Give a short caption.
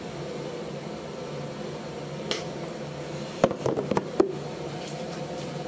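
Steady low machine hum, like a fan. Sharp clicks and taps come from a plastic shampoo bottle being handled.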